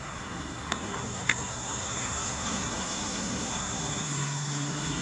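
Insects chirring in the woods, a steady high-pitched drone over a faint low hum, with a few faint ticks.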